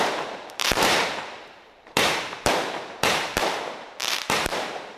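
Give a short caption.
A 20-shot firework cake firing: a rapid string of loud bangs from shots and their bursts overhead.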